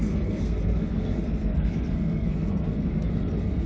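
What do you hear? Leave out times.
Jet airliner engines heard from inside the cabin while taxiing.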